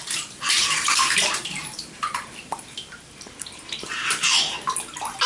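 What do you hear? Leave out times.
Bathwater splashing and sloshing in a tub as a baby plays, in irregular bursts.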